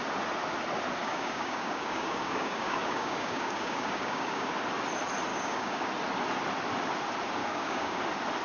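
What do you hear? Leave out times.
Shallow mountain stream flowing over rocks: a steady rush of water.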